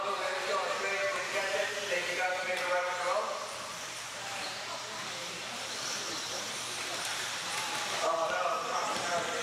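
A man talking over a PA in a large, echoing hall, with the high whine and tyre noise of 1/10-scale 2WD electric buggies with 17.5-turn brushless motors racing on the dirt underneath. The voice drops out for a few seconds in the middle, leaving the buggies and the hall din.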